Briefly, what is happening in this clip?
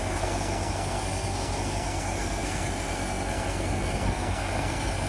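Sonalika 50 RX tractor engine running steadily, driving a Harper thresher that is threshing chickpea plants, with a constant low hum.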